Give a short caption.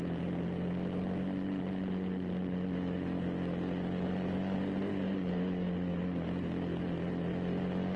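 Briggs & Stratton Animal single-cylinder engine of a quarter midget race car running hard at racing speed, heard loud and close from the car itself, its pitch dipping and rising a little lap by lap.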